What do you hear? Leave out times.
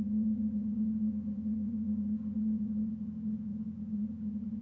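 Church bell's tone dying away after the ringing stops: a low hum note lingers and slowly fades with a gentle wavering.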